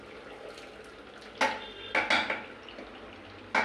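Stainless-steel mixer-grinder jar knocked against a pressure cooker to empty out ground masala paste: a few sharp metallic clinks, about three near the middle and three more near the end, one ringing briefly. Under them runs a faint steady sizzle of mutton frying in the cooker.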